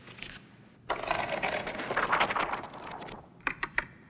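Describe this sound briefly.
Paper handling: a book is pulled from a shelf and a large thick page is turned.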